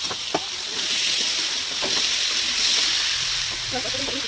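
Potatoes and tomatoes sizzling as they fry in a metal wok, a steady hiss that swells for a couple of seconds in the middle. Two sharp taps of the metal spatula on the pan come in the first half second.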